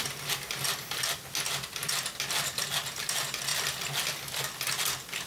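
Fast, faint clicking of plastic LEGO Technic parts as a hand works a crank mechanism on the model.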